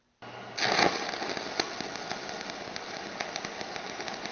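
Stick welding arc from a 3/32-inch 7018 electrode: a steady crackle full of sharp pops, starting abruptly about half a second in.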